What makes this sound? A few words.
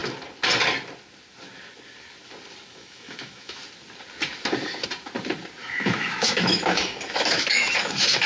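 knocks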